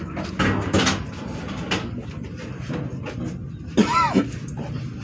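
A short high-pitched cry that rises and falls, about three and a half seconds in, over low crowd noise, with a louder burst of noise about half a second in and a few sharp clicks.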